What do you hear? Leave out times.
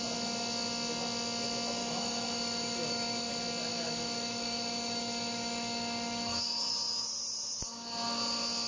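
CNC milling machine's spindle and end mill cutting a metal workpiece: a steady machine whine of several pitches.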